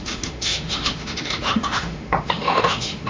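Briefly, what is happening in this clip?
Scissors cutting through folded paper.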